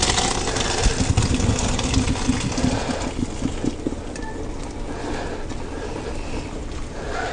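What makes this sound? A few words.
pouring water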